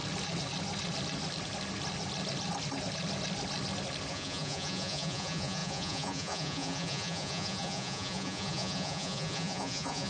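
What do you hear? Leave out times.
3D printer running a print: its stepper motors whir and chatter in rapid, ever-changing runs of fine ticks as the print head moves over the gear, with a steady low hum underneath.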